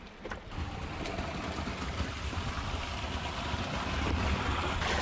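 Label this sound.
waterfall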